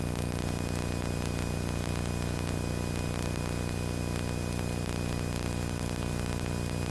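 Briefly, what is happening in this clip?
Steady electrical hum with many overtones under a constant hiss, with scattered crackling clicks: background noise on a soundtrack that carries no recorded game sound.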